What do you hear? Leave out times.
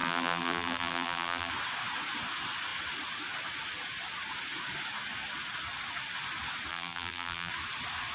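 Water from a stacked-rock garden waterfall splashing steadily down into a shallow pond.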